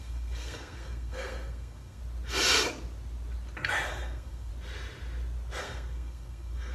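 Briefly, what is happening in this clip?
A man breathing hard as he catches his breath during a rest after exercise.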